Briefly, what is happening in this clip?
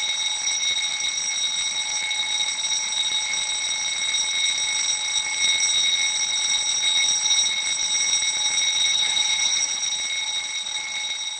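Electric alarm bell ringing loudly and without a break, the kind of fire alarm bell heard in a school corridor.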